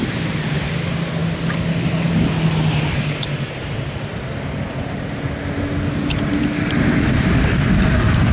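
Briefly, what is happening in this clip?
A steady low rumble of a motor vehicle.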